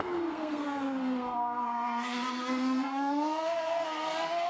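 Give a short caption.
Red Bull RB9 Formula 1 car's 2.4-litre Renault V8 braking and downshifting.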